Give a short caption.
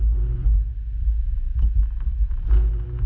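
Hydrostatic pressure-test pump working as it pressurises a water bottle with water.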